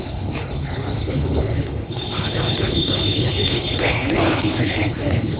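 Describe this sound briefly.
Young children's voices, calling and chattering without clear words, over a steady low background rumble.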